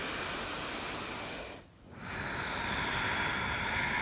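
Two long, deep audible breaths, a hissing rush of air without voice, with a short pause between them about one and a half seconds in.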